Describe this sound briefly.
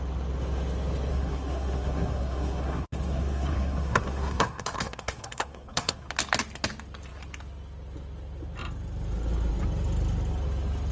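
A car tyre rolling slowly over things on paving and crushing them. There are three spells of crackling and crunching over the steady low running of the car's engine.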